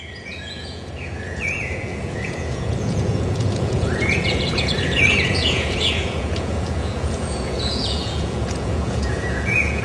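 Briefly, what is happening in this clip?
Several birds singing in short chirping phrases over a steady low rumble, like wind on the microphone.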